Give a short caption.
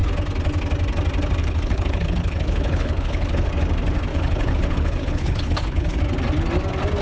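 Universal U445 DT tractor's diesel engine running steadily, heard from inside its cab as the tractor is manoeuvred.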